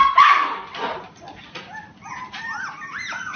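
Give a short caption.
Four-week-old Alaskan Klee Kai and Shiba Inu puppies whining and yipping in a rapid string of short, high, rising-and-falling cries.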